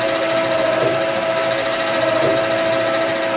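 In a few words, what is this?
CNC machine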